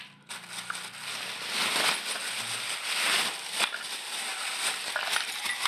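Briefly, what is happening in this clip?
Plastic bag rustling as it is handled and tipped out, with dry lumps of multani mitti (fuller's earth) clattering and crunching onto a hard floor in many small clicks.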